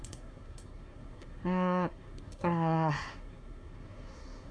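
Scattered clicks of a computer keyboard and mouse. Two short wordless vocal sounds come about one and a half and two and a half seconds in.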